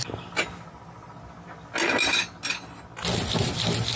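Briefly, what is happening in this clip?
Coconut milk splashing and trickling into a steel bowl as grated coconut is squeezed by hand and the milk is strained through a wire-mesh sieve, in uneven wet bursts.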